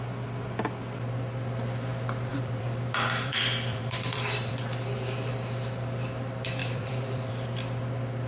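Laboratory glassware clinking and tapping against glass: a cluster of sharp clinks about two and a half to four seconds in and a single one near the end, over a steady low hum.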